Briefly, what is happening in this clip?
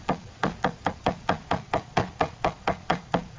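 Cleaver chopping garlic on a thick wooden chopping board.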